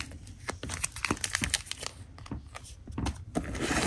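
Plastic or paper packaging crinkling as small wrapped items are handled: a run of short sharp crackles that turns into a denser rustle near the end.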